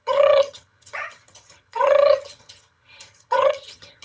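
Pet cat meowing repeatedly: four drawn-out meows about a second apart, the second one shorter and quieter.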